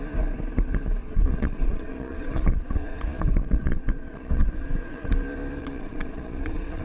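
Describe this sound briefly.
Dirt bike engine running under way, its pitch rising and falling constantly as the throttle is worked, with frequent knocks and rattles from the bike over rough trail.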